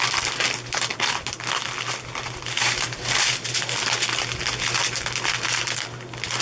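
Clear plastic bags crinkling and rustling as small packets of diamond-painting drills are handled and pulled out of a larger plastic bag, in irregular crackly bursts.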